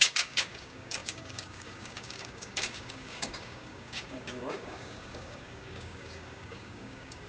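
Snap-off utility knife clicked in a quick run of about six sharp clicks, then a few scattered single clicks over the next few seconds while vinyl wrap is trimmed.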